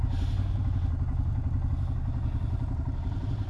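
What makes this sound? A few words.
motorcycle engine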